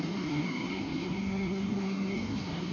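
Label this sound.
electric motor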